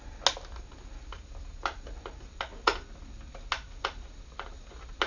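Irregular light clicks and taps of a plastic RC drone controller being handled while the screw holding its battery-compartment cover is worked out, with a few louder clicks among them.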